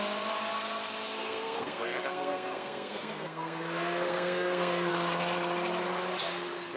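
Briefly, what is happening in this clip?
Supercars accelerating hard past one after another, among them a Mercedes C63 AMG Black Series and a Ferrari 458 Spider, both naturally aspirated V8s. The engine notes rise and drop in pitch as the cars work through their gears, in several separate passes.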